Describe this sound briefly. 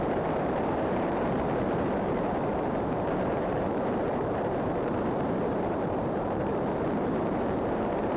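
Steady, loud in-flight noise of a SkyCruise 2400 electric RC motor glider, picked up by its onboard camera: a dense, even rush of air with no clear motor whine.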